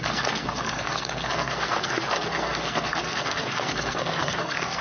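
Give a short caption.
Water in a washtub: scattered drips and small splashes.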